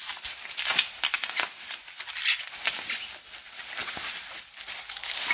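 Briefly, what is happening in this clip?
Newspaper and plastic bubble wrap crumpling and crackling as a small cast-iron toy is unwrapped.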